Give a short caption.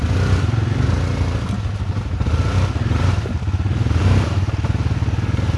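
Access Max 750 ATV engine running under load, revving up and easing off again and again as it works through deep mud.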